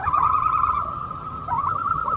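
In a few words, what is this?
bird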